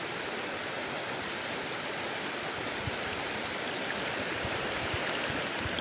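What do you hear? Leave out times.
River water running steadily over a shallow riffle, a faint even rush.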